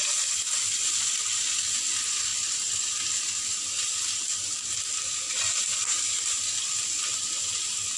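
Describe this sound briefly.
Diced vegetables sizzling in hot oil in a stainless steel wok.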